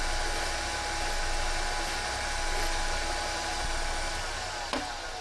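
Belt-driven metal lathe running at full speed, steady motor and drive hum, while a hand file is held against the spinning aluminum workpiece. About four and a half seconds in the pitch starts falling as the lathe is shut off and spins down, with one sharp click near the end.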